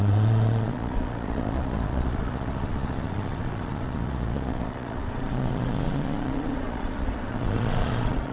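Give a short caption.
The 2020 Jaguar F-Type R's supercharged V8 exhaust, heard from the open cockpit with the roof down.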